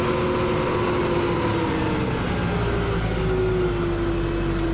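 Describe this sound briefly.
RK 74 tractor's diesel engine, heard from inside the cab, running at steady high revs while driving.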